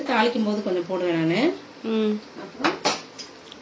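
A woman speaking, then a couple of sharp metallic clinks about three seconds in, from a spoon against an aluminium pressure cooker as ginger paste is added to the pot.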